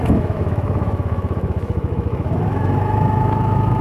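Motorcycle engine running while riding, its pitch falling soon after the start and rising again from about halfway through.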